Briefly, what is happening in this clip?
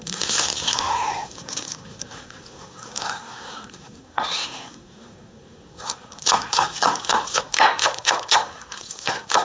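Chef's knife cutting raw bacon on a wooden cutting board.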